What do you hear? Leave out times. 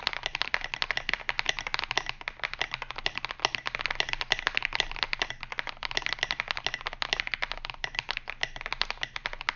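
Fast, continuous typing on a KBD67 Lite R2 mechanical keyboard with Akko Matcha Green switches, SA profile keycaps and a polycarbonate plate: a dense run of key clacks.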